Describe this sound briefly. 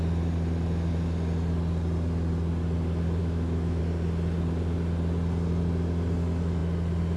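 Robin DR400 light aircraft's piston engine and propeller running steadily in flight, heard from inside the cockpit as an even, low drone.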